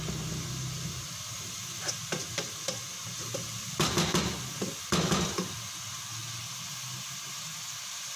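Chopped fenugreek leaves sizzling steadily as they fry in oil in a metal pot. A wooden spatula scrapes and knocks against the pot in a run of stirring strokes between about one and a half and five and a half seconds in.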